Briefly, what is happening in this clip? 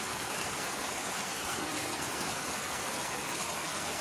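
Steady heavy rain falling on roofs and a wet concrete passage. A stream of rainwater from a roof gutter pours into a full plastic drum and splashes over its rim.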